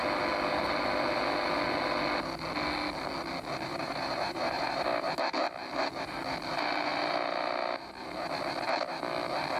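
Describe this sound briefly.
Shortwave static hissing from a Souness SNI-F100 portable DSP radio's speaker as its tuning knob is turned across the SW2 band with no station locked in. The hiss dips briefly a few times as the tuning moves.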